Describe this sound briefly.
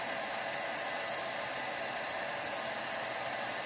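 Metro DataVac electric duster running steadily, a constant rush of hot air with a steady motor whine, blasting resin build-up out through a vaporizer's cooling chamber.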